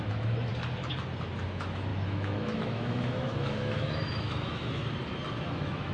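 Street traffic noise, with a vehicle engine running steadily close by as a low hum.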